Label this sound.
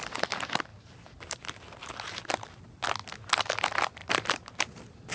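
plastic bag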